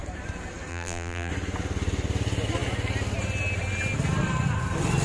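A motor vehicle's engine running close by, getting louder from about a second in and holding a steady hum toward the end.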